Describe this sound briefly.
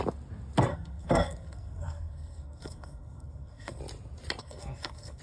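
Sharp knocks and clicks of a steel CV axle half shaft and its cut-off joint being handled and worked apart.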